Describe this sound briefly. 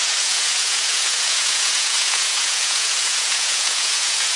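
Heavy rain falling steadily, an even dense hiss.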